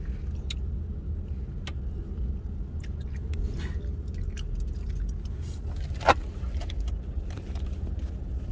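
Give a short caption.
Steady low hum of a vehicle's engine idling, heard from inside the cabin.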